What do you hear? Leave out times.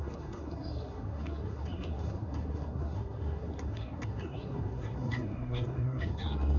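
Young guinea pigs rustling through hay and eating pellets, with many small clicks and crackles and a few short, faint calls.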